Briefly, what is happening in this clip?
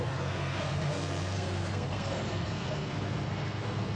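Engines of several racing vans running hard as they lap an oval track, their pitch rising and falling as they rev and pass, mixed with crowd noise.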